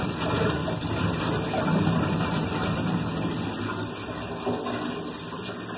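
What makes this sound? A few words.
gas can pouring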